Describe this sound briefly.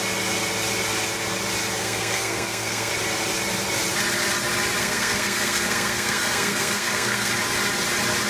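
Deutz Agrotron 7250 tractor and trailed Dion forage harvester running together while chopping corn for silage: a loud, steady machine drone with several held tones.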